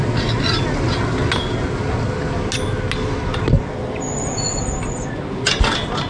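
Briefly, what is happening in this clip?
Skis sliding over packed snow.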